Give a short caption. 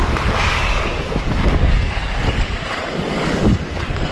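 Sea washing and splashing against rocks.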